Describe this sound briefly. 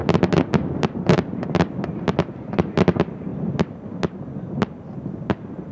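Fireworks bursting.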